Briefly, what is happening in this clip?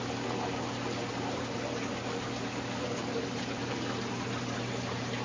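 Water trickling and pouring steadily as it circulates through a saltwater aquarium, over a low steady hum from the tank's pump.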